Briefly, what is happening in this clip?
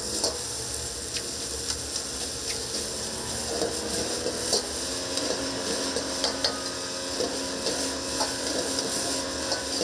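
Stir-frying in a wok: food sizzling loudly while a metal ladle clanks and scrapes against the wok.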